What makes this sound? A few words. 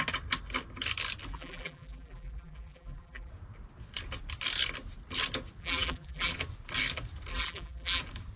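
ratchet wrench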